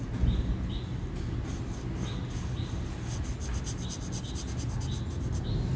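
Marker tip scratching across paper in quick back-and-forth colouring strokes, about six a second, densest from about three to five and a half seconds in.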